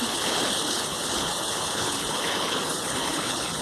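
Steady, even hiss of outdoor background noise, with no distinct sound standing out.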